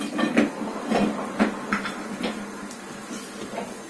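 Scattered light clicks and rustles of a cat rolling about on a linoleum floor while it is stroked, busiest in the first two seconds and thinning out after.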